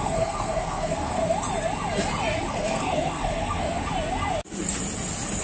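A siren-like warbling tone, its pitch sweeping up and down about three times a second, stopping abruptly about four and a half seconds in, followed by a quieter background.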